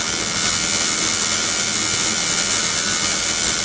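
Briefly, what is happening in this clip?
Electric tattoo machine buzzing steadily as it works.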